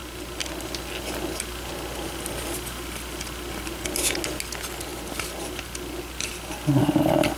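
Small plastic gap-filler pieces being handled and pressed into a plastic Transformers action figure: faint scattered clicks and taps, with a short cluster of sharper clicks about halfway. A short low sound comes near the end.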